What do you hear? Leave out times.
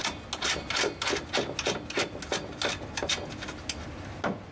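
Irregular metallic clicks and clinks as a nut is fitted by hand onto a bolt holding the pedal bracket.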